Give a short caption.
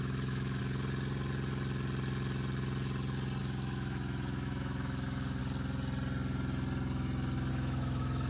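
Ford Ranger pickup's engine held at steady high revs through a burnout, its rear wheel spinning in place.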